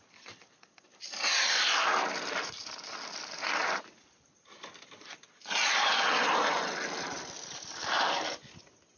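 Aerosol can of fire-block expanding foam spraying through its straw in two long hissing bursts, each falling in pitch and ending in a short louder spurt.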